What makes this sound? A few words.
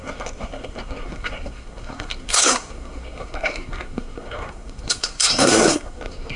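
slurping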